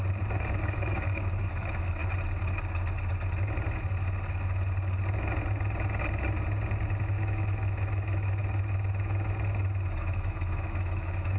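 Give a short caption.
Spec Modified slingshot race car's engine running hard at racing speed, heard from inside the car: a loud, steady low drone with rushing noise over it.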